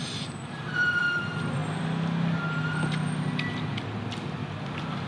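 Eating sounds of someone chewing and smacking with his mouth as he eats rice by hand, as scattered sharp clicks. Under them runs a steady low engine-like hum.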